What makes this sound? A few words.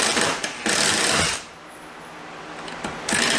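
impact driver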